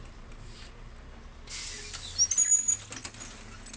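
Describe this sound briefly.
MAZ-105 city bus standing with its diesel engine idling as a low steady hum.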